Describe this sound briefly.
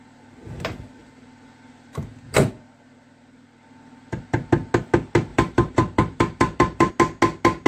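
Mallet tapping on the alloy cover of a Zündapp KS600 gearbox casing to work it loose: a few single knocks.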